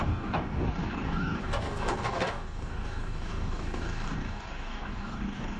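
A truck engine running steadily. Over it come a few sharp metal clanks and, about one and a half to two and a half seconds in, a burst of rattling as the stripped chassis shifts on the steel bed.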